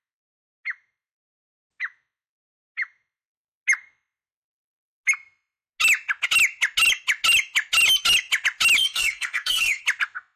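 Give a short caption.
Grey francolin calling.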